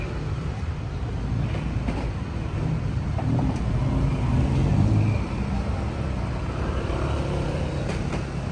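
Steady road traffic rumble, with a heavy vehicle's engine swelling to its loudest about four and a half seconds in. A few light clicks sound over it.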